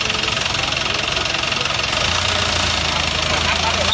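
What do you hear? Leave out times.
A vehicle engine idling steadily.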